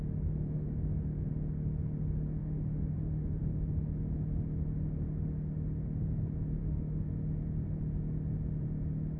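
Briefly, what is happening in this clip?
Yamaha YZF-R3's 321 cc parallel-twin engine through an Akrapovič carbon slip-on exhaust, under way on the road.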